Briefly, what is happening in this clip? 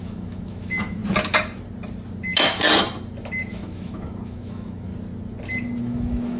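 Bowls and cups clattering and knocking against each other and the rack of a drawer-style dishwasher as they are lifted out and set back in, in irregular bunches of sharp knocks, over a steady low hum.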